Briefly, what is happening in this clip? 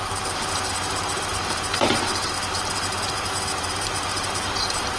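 Computer mouse clicking over a steady hiss and low hum from the recording microphone. There are a few sharp clicks.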